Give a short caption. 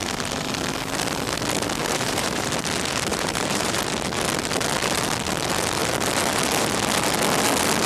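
Wind buffeting the microphone of a motorcycle-mounted camera at riding speed, with the motorcycle's engine running underneath. The rush grows gradually louder.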